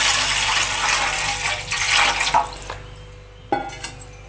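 Water poured in a stream into an empty metal kadai, splashing and sloshing, then tapering off about three seconds in. A short knock follows near the end.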